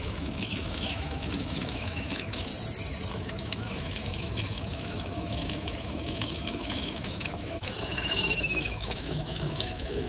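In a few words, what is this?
hose water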